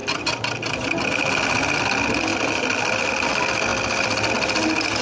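Industrial pico (picot edging) sewing machine running steadily at speed, stitching a multicoloured picot edge.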